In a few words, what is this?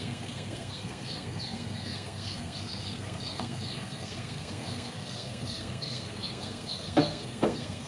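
bird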